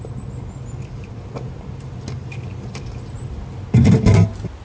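A metal mailbox door is swung shut, giving two loud clanks about four seconds in. Before that there is only a low steady outdoor hum with faint high chirping.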